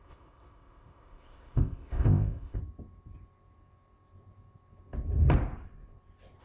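Knocks and clatter from handling an electric oven's rack and baking dish: a pair of thuds about two seconds in, then a louder clank that rings briefly about five and a half seconds in.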